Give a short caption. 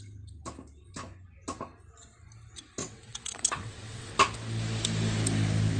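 Small sharp clicks and taps from a disassembled angle-grinder switch being handled and pressed by hand after its contacts were cleaned and oiled.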